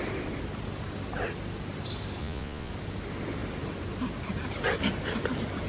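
Steady outdoor background noise with faint scuffling from a puppy playing on grass, and a short high-pitched sound about two seconds in.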